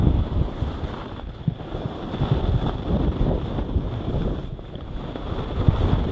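Skis sliding and scraping over chopped, packed snow with an uneven low rumble, mixed with wind buffeting the camera's microphone.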